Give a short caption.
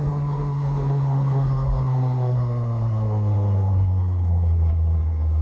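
Engine of a 1994 Toyota MR2 Turbo, a turbocharged four-cylinder, heard from inside the cabin while driving, over road rumble.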